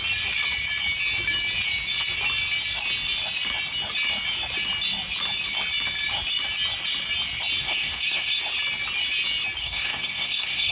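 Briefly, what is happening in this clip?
Metal harness hardware jingling and clinking in a quick, even rhythm as a St Bernard trots, pulling a dog sulky along asphalt, with a low rolling rumble from the cart underneath and a thin high ring.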